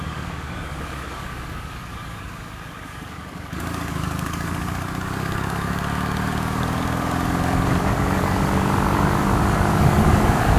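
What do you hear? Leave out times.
Motorcycle engine heard from the rider's seat.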